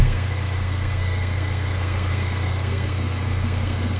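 Steady low electrical hum with faint hiss: background noise of the home recording setup.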